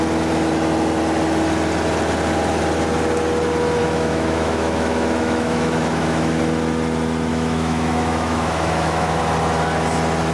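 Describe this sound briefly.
Single-engine light aircraft's piston engine and propeller droning steadily in the cabin.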